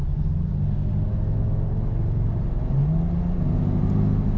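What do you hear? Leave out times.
Porsche 718 GTS engine heard from inside the cabin while driving on a wet track, over a steady rumble of tyre and road noise.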